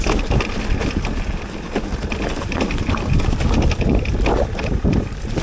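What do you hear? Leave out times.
Mountain bike being ridden over a rough trail: tyre and trail noise with frequent knocks and rattles from the bike, and wind on the microphone.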